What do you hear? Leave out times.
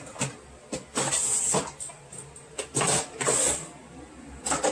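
Clear plastic storage drawers being pulled out and pushed back, and makeup containers knocking together as they are rummaged through: an irregular run of clicks, clacks and short rustles.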